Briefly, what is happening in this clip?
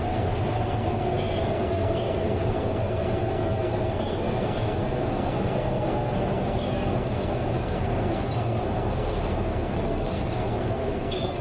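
Interior of a Scania K230UB single-deck-chassis double-decker bus under way: the engine and drivetrain running with a whine that slowly rises and falls with road speed, over steady road rumble and small rattles and clicks from the body and fittings.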